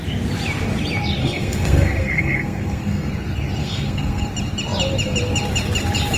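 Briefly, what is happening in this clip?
Birds chirping and calling.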